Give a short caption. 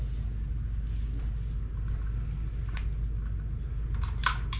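A steady low rumble, with a few faint clicks and taps scattered through.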